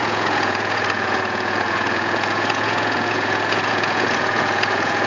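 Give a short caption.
Four-wheeler (ATV) engine running steadily with an even hum.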